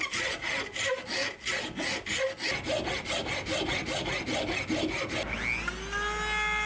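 A flat hand file rasping quickly back and forth across a wooden block held in a vise, about five strokes a second. About five and a half seconds in, a rotary tool fitted with a sanding drum spins up with a rising whine and settles into a steady high whir.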